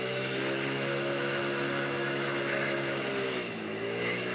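Mondial Turismo 80cc motorcycle engine running at a steady cruising speed over a rush of wind. About three and a half seconds in, the revs dip briefly and then pick back up.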